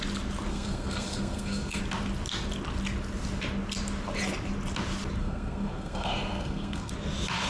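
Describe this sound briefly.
Eating by hand: wet squishing as fingers pull apart chicken curry with bamboo shoot.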